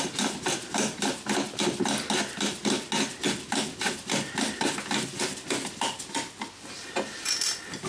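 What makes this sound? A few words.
screwdriver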